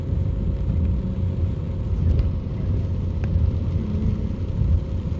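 Car cabin noise while driving on wet streets: a steady low rumble of the engine and tyres, with a couple of faint clicks.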